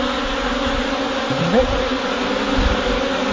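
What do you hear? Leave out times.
Honeybees buzzing over an open hive: a steady, dense hum from the colony, with now and then a single bee gliding up or down in pitch as it flies close past.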